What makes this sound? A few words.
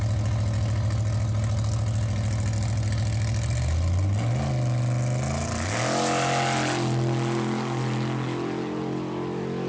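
race car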